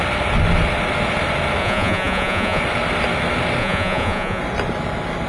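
Steady background hiss with no speech, and a soft low thump just under half a second in.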